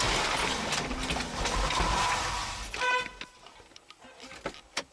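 Head-on collision of two cars: a sudden loud crash of metal and plastic, a second sharp impact about two seconds in, then a short car-horn blast about three seconds in, followed by a few faint clicks.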